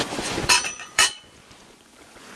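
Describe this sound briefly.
Metal hardware on a log sleigh being handled: irregular sharp clinks and knocks, some with a short ringing tone.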